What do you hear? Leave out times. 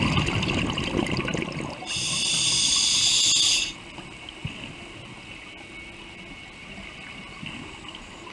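Scuba diver breathing through a regulator underwater.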